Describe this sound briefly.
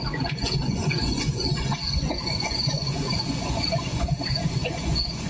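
A high, thin chirp repeating evenly throughout, insect-like, over a steady low rumble with scattered clicks.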